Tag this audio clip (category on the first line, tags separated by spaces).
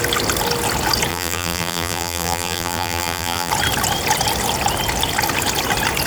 Soundscapes > Nature
Mildura soundscape wind